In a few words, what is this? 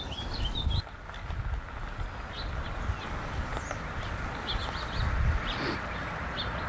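car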